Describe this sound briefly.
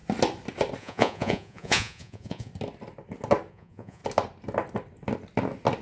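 Yellow Labrador retriever chewing a green plastic bottle.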